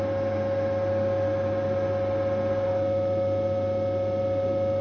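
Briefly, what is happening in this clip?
Reishauer RZ 362A gear grinding machine running: a steady whine over a low hum.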